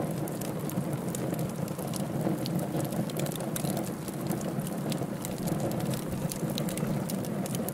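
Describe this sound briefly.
Wood logs burning in a fireplace: faint, frequent crackles and pops over a low, steady rush of the flames.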